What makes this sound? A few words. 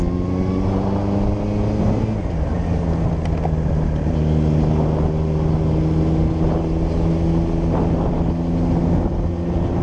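motorcycle engine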